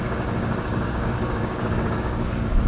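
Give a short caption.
Steady low rumble of outdoor background noise.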